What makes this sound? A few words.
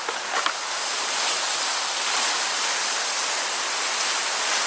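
river rapid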